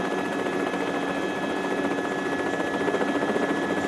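Steady drone of a helicopter hovering, with a constant high tone running through it.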